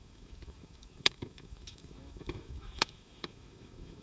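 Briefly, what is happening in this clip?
Sharp, irregular ticks and taps, about seven in all, as ground spice is sprinkled by hand over raw lamb ribs on a wooden board.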